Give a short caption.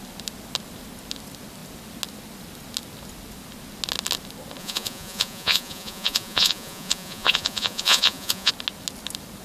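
Spruce-sap candle crackling as the resin burns.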